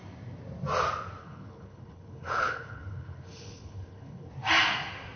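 A woman breathing out hard with the effort of single leg drops: four short, forceful exhalations about a second to a second and a half apart, the third faint and the last the loudest.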